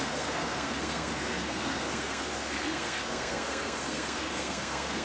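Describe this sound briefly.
Steady, even rushing hiss with no distinct events, like rain or running water.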